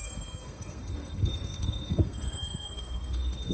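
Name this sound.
chimes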